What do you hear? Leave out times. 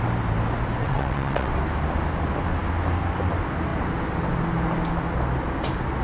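City traffic: a steady low rumble of car engines, with a few faint short clicks.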